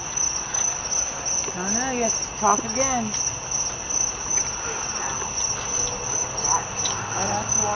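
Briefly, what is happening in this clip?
Crickets trilling in a steady, unbroken high-pitched chorus.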